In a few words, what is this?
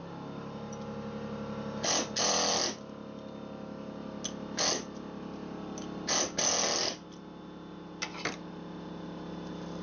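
air chisel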